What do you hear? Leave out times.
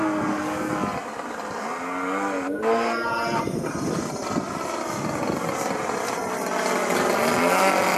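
A 26cc two-stroke gas engine on an RC aerobatic plane running in flight, its pitch rising and falling again and again as the plane manoeuvres.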